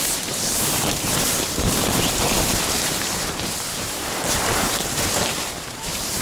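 Nylon ice-fishing tent fabric rustling and crackling close by, with irregular sharp crinkles over a steady hiss.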